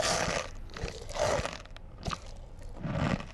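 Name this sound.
crunching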